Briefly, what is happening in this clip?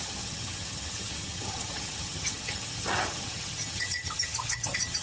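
Oil and diced ham sizzling steadily on a hot flat-top griddle.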